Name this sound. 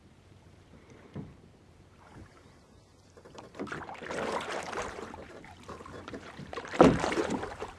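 waves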